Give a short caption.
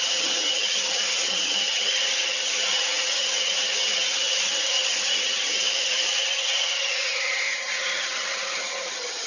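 Festool Rotex RO 150 random-orbit sander with a 120-grit disc running steadily against rough wall plaster, with no dust extractor running, giving a constant motor whine over the sanding noise.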